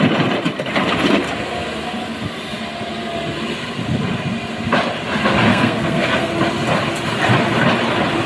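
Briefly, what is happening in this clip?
SANY SY225 hydraulic excavator's diesel engine running steadily under load while rocks clatter and bang into a dump truck's steel body as the bucket unloads. The rock clatter comes in several bursts.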